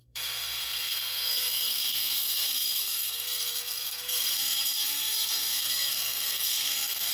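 Angle grinder with a cutting disc cutting through the old steel actuator tower on a chilled water globe valve. It starts suddenly about half a second in and runs steadily, its motor pitch dipping and recovering as the disc bites into the metal, with a change in tone about four seconds in.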